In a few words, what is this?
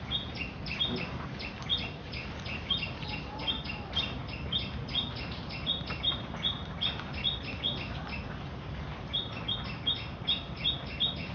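bird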